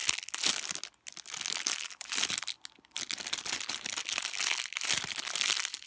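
Clear plastic packaging bag crinkling as hands squeeze a soft foam squishy through it. The rustling is irregular and stops briefly about half a second in and again about two and a half seconds in.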